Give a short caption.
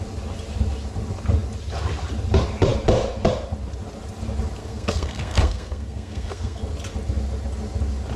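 Intermittent clinks, knocks and rustles of tools, parts and plastic packaging being handled under a kitchen sink during a garbage disposal install, over a steady low hum.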